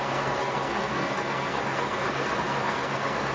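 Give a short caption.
1930s Osbyverken stave side planer, its large cutter disc running at speed with a steady hum while a wooden barrel stave is fed against it by hand and planed on its side. The wood-cutting noise is loud.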